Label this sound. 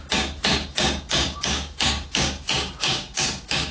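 hammer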